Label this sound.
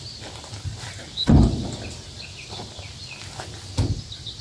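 rooster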